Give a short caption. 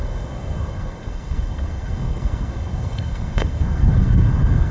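Wind buffeting the camera microphone, a low rumble that swells and fades, with three short sharp clicks spread through it.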